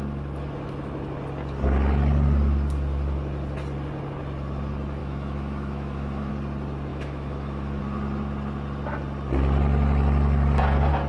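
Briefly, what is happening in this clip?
John Deere 1410D forwarder's 6.8-litre diesel engine running steadily, the loud pre-Eco3 version, with faint knocks throughout.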